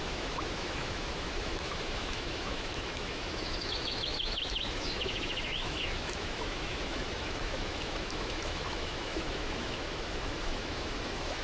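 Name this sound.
songbird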